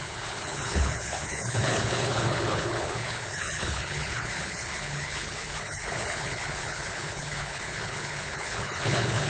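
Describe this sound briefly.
Steady hissing noise with no clear rhythm.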